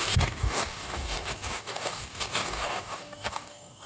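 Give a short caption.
Sweet corn cob being cut on a plastic cutting board: a few sharp knocks.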